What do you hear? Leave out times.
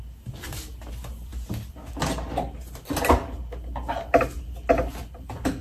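Kitchen handling sounds: scattered knocks and clatters of doors and items being moved about.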